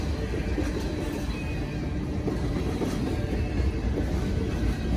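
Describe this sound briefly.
Freight train cars rolling past: a steady rumble of steel wheels on the rails, with repeated clicks and clacks from the trucks passing over the track.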